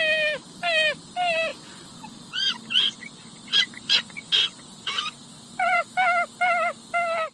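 Raccoon calling: short, wavering, whining calls repeated a little under two a second, a stretch of higher chirps in the middle, then another quick run of calls, cutting off suddenly near the end.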